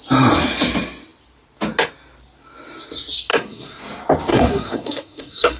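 Hand tools clicking and scraping: a screwdriver is picked up and its tip is worked against the piston of a small two-stroke engine. The light clicks and taps are scattered, with a short rustle about half a second in and a quick run of taps near the end.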